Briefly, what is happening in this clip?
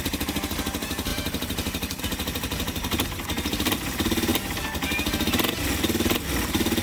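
Yamaha Serow 225's air-cooled single-cylinder four-stroke engine running through a loud Supertrapp aftermarket muffler.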